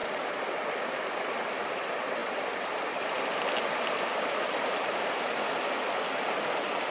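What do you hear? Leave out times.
Shallow, clear mountain stream running steadily over cobbles and rounded stones.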